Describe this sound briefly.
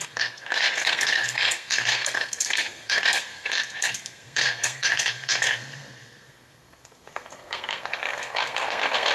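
Glass marbles on a wooden marble-run slope. First come sharp separate clicks as the marbles knock together while they are fed into the groove.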